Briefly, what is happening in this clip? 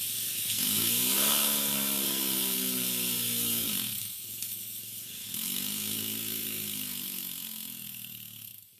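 BMW G 310 R's single-cylinder engine being revved through a MIVV GP Pro aftermarket exhaust.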